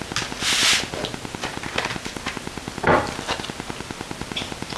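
Tableware sounds during a meal: light clicks of a fork against a plate or bowl, a short scrape just under a second in, and one sharper knock about three seconds in, as of a dish or utensil set down on the counter.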